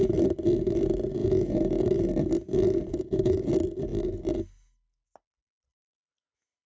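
Fingernails scratching and rubbing directly on a microphone's grille, close and loud, in a dense run of scratches. It stops suddenly about four and a half seconds in.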